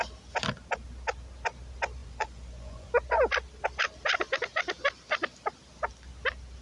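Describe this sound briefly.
Female chukar partridge calling.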